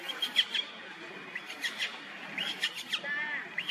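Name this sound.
animal calls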